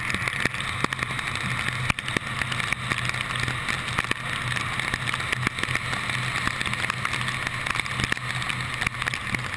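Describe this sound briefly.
Car driving through heavy rain on a wet road, heard from a camera on the hood: a steady hiss of tyres and spray on the wet pavement with raindrops ticking on the camera housing, over a low engine hum.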